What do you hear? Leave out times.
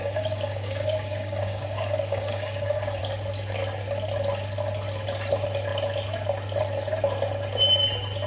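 Aquarium water trickling and dripping steadily, with a constant low hum underneath.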